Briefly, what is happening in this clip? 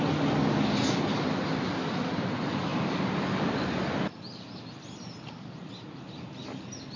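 Steady low rumble of distant traffic.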